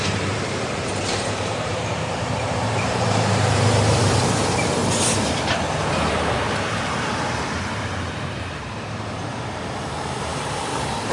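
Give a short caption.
Heavy road traffic.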